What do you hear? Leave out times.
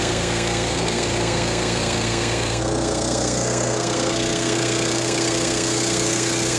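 A Briggs & Stratton 5¾ hp four-stroke lawn mower engine, converted into a boat outboard, running steadily under way as it drives the boat.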